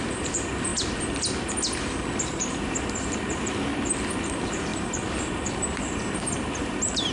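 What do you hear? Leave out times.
Small birds giving high, thin calls: short high trills and quick down-slurred notes scattered throughout.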